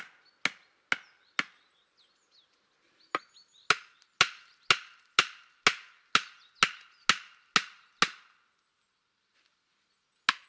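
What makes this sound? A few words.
hatchet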